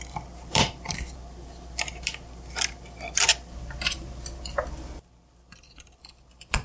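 Small sharp clicks and taps of plastic and metal as a metal pick flips open the latches of ribbon-cable connectors and the small plastic front camera module is handled. The clicks come singly and irregularly, the loudest about half a second in and near the end.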